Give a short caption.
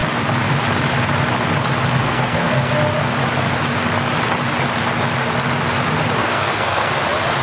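Battered fritters deep-frying in a large wok of hot oil: a steady, dense sizzle of bubbling oil.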